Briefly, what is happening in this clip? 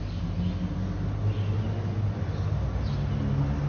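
BYD electric garbage truck humming low as it pulls away, the pitch of the hum stepping up and down as it moves, with birds chirping now and then.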